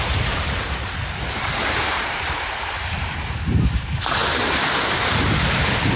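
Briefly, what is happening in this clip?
Wind buffeting the microphone in gusts over the hiss of breaking sea surf on a beach.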